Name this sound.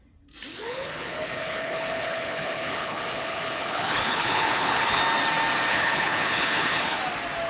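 vacuum cleaner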